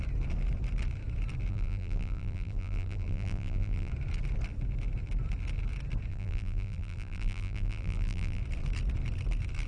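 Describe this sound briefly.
Car driving along a gravel road, heard from inside the cabin: a loud, steady low rumble of tyres and road noise with frequent sharp clicks and knocks from the rough surface.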